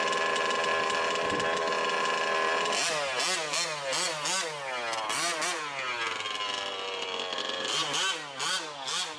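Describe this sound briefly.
Small two-stroke petrol engines of 1/5-scale RC off-road cars: one idling at a steady pitch.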